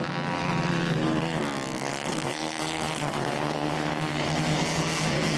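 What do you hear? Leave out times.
Several racing kart engines running hard together, a loud drone of several pitches that rises and falls as the karts accelerate and slow through the corners.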